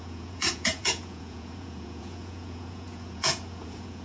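Eggshell knocked against the rim of a bowl to crack it: three quick sharp taps about half a second in, then one more single tap about three seconds later.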